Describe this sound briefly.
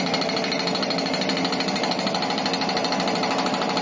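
Hydraulic rock breaker on a JCB 3DX backhoe loader hammering rock with fast, continuous blows.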